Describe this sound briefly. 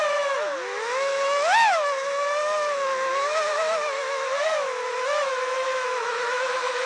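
Brushless motors and propellers of an iFlight Nazgul5 5-inch FPV quadcopter whining in flight, the pitch rising and falling with each throttle punch.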